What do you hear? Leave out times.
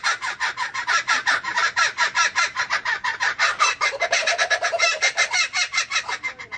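Laughing kookaburra calls: long runs of the fast, cackling laugh of rapidly repeated notes.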